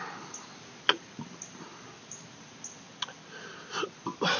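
A man hiccuping a few times, with short sharp catches and breathing in between, brought on by the heat of a hot chili pepper he is eating.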